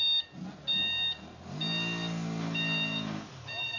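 Vehicle reversing alarm beeping about once a second, five beeps in all. A lower steady horn-like tone sounds for about a second and a half in the middle.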